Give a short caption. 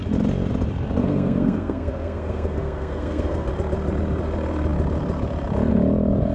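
Beta RR 300 two-stroke single-cylinder enduro motorcycle engine running, its revs rising and falling over and over in short blips.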